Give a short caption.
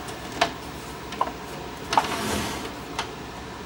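Clicks, knocks and a brief scrape of plastic and metal parts being handled as the video deck is worked out of a CRT TV-VCR combo.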